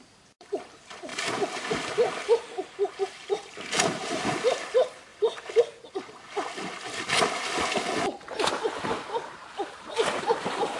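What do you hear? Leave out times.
Shallow river water being splashed, with many short plops and gurgles in an irregular run.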